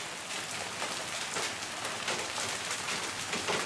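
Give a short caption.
Hail and rain pelting down in a storm: a dense, steady hiss thick with small sharp hits of hailstones striking the ground, cars and roofs.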